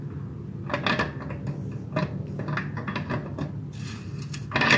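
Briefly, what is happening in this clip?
Metal clinks and clicks of an oxygen sensor wrench and its handle working on an oxygen sensor threaded into a steel exhaust header, coming in several short clusters.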